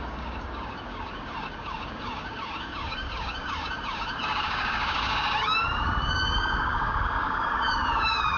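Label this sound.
police siren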